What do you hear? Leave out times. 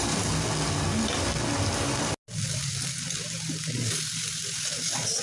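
Beef satay skewers sizzling steadily on a hot ridged grill pan as they are turned.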